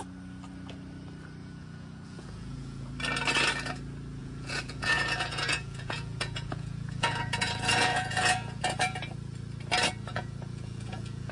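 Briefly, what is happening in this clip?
Steel ratchet-type jack stands (Torin 3-ton) being set in place and adjusted.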